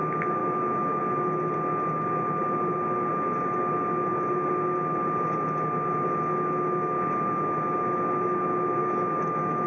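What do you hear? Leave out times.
Airbus A320 cabin noise from the engines at taxi power: a steady hum carrying a constant whine.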